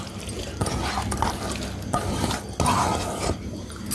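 A hand scooping soaked, wet poha (flattened rice) in a stainless steel bowl to move it into a mixer jar: soft rustling with a few light knocks, about two and three seconds in.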